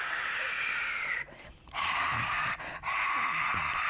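A breathy, hissing rocket-launch whoosh made with the mouth. A long rush breaks off about one and a half seconds in, then comes back as a short burst and a longer one.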